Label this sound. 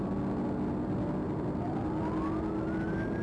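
police car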